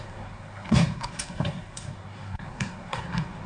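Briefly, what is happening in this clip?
A scatter of light clicks and taps from things being handled on a kitchen counter.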